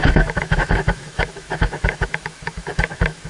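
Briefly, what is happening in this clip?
Helmet-mounted camera knocking and rattling against the riding helmet, a quick irregular clatter of clicks and knocks that jolts with the horse's walking stride.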